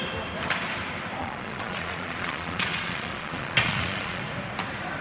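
Ice hockey play in an echoing indoor rink: about five sharp clacks of sticks and puck, the loudest about three and a half seconds in, over steady rink noise with distant voices.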